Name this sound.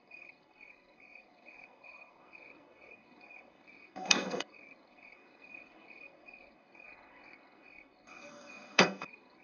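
cricket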